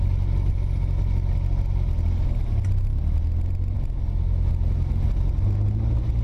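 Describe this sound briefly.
Small van's engine droning inside the cabin while driving, a deep steady note whose pitch shifts a few times as the speed changes.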